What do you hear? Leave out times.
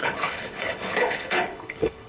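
Metal spoon clinking and scraping against an aluminium pot while boiled cow leg pieces are lifted out of broth.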